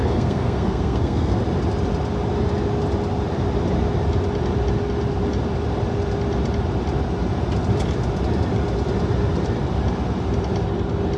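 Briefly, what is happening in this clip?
Truck cab interior while cruising on the highway: steady engine and road rumble with a constant hum.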